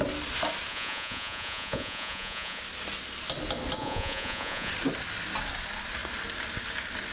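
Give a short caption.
Boiled rice sizzling in a hot, oiled wok while a metal ladle scrapes and clacks against the wok as it stir-fries the rice.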